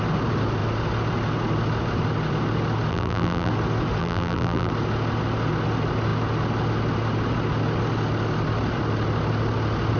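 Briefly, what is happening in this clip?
Ruston Bucyrus 22RB dragline's diesel engine running steadily under the operator's cab: a loud, constant low hum that holds level throughout.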